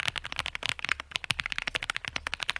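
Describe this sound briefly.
Fast, continuous typing on a GMMK Pro aluminium-cased mechanical keyboard: a rapid stream of keystroke clacks.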